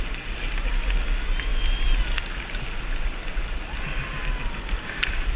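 Wind buffeting the microphone of a camera on a moving bicycle, a steady low rumble, with the hiss of tyres on rain-wet asphalt and a few faint clicks.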